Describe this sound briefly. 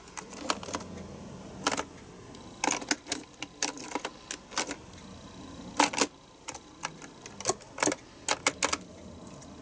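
Keys of a mechanical computer keyboard clicking as they are pressed down while gel cleaner is pushed into the gaps between the keycaps, in quick irregular clusters with short pauses between.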